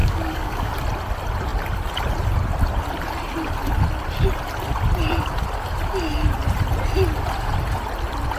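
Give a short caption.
Shallow river rushing steadily over stones, with a child's feet splashing through the ankle-deep water. A few sharper knocks stand out.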